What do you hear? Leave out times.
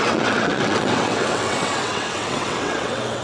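Pickup truck driving past on a snow-covered road.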